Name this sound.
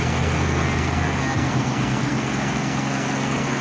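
helicopter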